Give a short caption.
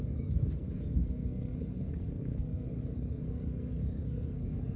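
Wind buffeting the microphone in a gusty low rumble.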